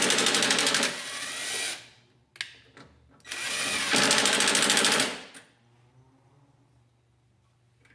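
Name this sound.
impact driver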